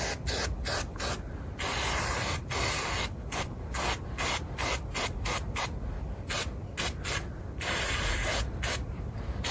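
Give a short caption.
Aerosol spray-paint can hissing in many short bursts and some longer ones, starting and stopping throughout as paint is sprayed onto fabric.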